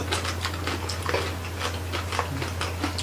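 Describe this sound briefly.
Close-miked chewing and crunching of crispy lechon (whole roast pig) skin and meat: a rapid, uneven run of small crackling clicks, over a steady low hum.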